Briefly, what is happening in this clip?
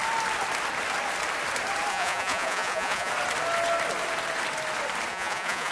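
Audience applauding, with a few voices whooping above the clapping.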